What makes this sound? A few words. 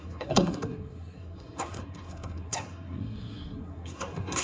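ratchet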